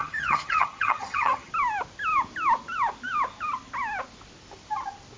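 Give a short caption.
Three-week-old chihuahua puppy whimpering.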